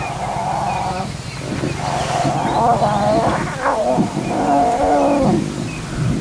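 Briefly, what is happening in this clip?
Lion cubs growling at each other as they jostle to suckle from the lioness, in about five drawn-out growls with short gaps between them.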